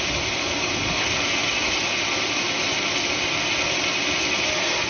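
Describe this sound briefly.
Sawmill band saw running and cutting lengthwise through a large teak log, a loud steady sawing noise.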